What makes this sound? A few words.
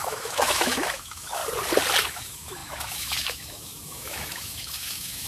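footsteps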